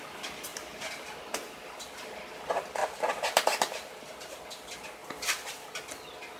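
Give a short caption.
Hatching quail chicks peeping and tapping inside their eggs.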